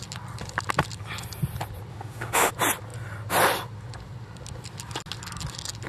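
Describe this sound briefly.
Handling noise of a handheld camera swept low over the ground: scattered clicks, scrapes and rustles.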